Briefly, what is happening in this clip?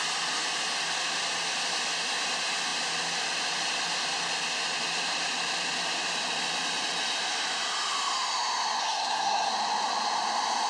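Mirage 2000D's SNECMA M53 turbofan running on the ground: a loud, steady rush with a high whine.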